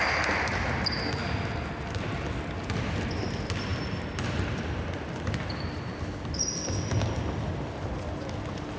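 Live basketball play on a hardwood court in a large hall: the ball bouncing as it is dribbled and passed, players' footsteps, and several short, high sneaker squeaks on the floor.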